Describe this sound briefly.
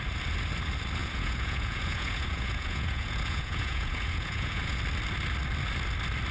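Land sailer under way across a hard dry lake bed.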